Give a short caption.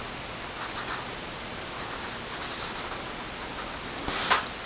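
Pen scratching on paper in quick, repeated hatching strokes, over a steady hiss.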